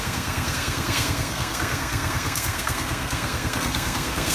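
Motorcycle engine running steadily, with a fast, even low throb.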